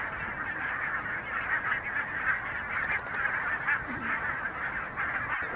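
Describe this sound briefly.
Large flock of geese flying over, honking in a dense, unbroken chorus of many overlapping calls.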